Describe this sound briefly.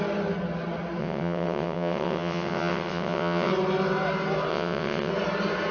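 Several pure stock race cars running laps together, their engines droning with pitch rising and falling as the pack goes by.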